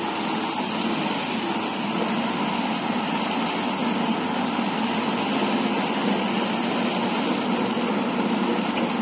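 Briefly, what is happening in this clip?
Excavator-mounted pile driver working a pile: diesel engine and hydraulic driving head running steadily as one continuous mechanical noise, with no separate hammer blows.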